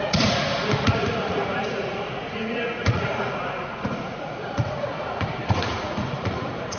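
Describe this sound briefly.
Volleyballs being struck by hand and bouncing on the hall floor: many irregular thuds, with players' voices throughout.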